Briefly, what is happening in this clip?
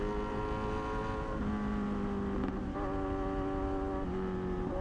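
Kawasaki Z900's inline-four engine through a full-system exhaust, ridden at speed. The engine note dips a few times.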